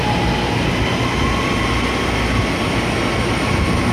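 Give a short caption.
CSR Zhuzhou six-car LRT train approaching an elevated station platform.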